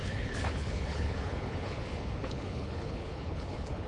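Street ambience: a steady low rumble with an even hiss, broken by a few faint ticks.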